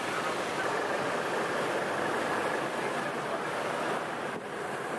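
A sportfishing boat under way: a steady rush of water from its wake, with its engines running underneath.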